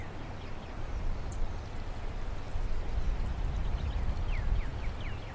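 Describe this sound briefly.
Outdoor ambience.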